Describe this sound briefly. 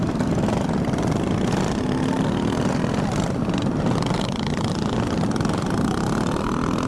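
Mini bikes' small single-cylinder engines running as the group rides, heard up close from a helmet-mounted camera on one of the bikes. The engine note rises and falls under a dense rush of noise.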